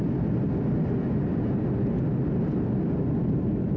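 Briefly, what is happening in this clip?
Cabin noise of a Boeing 737-200 during its takeoff run and climb-out: the Pratt & Whitney JT8D turbofans running at takeoff thrust, a steady, dense, low-pitched din heard through the fuselage over the wing, mixed with runway rumble.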